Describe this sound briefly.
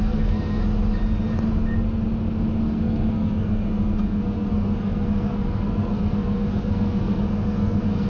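Excavator's diesel engine running steadily, heard from inside the cab.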